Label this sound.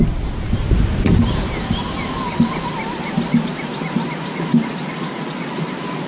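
knocks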